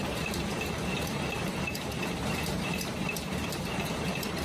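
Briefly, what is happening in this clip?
Screw thread-rolling machine running, fed from a hopper of screw blanks: a steady, fast rattling and clicking of blanks and moving parts over the hum of the belt-driven drive.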